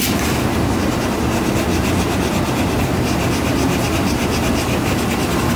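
Pencil eraser rubbing on paper, erasing pencil marks around a marker outline. A few short, sharper strokes come just after the start and again near the end, with steady faint rubbing between.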